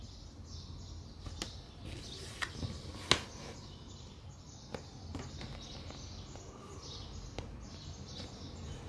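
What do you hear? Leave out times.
Cross-stitching by hand.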